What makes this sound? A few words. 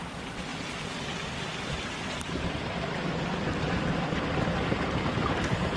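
stream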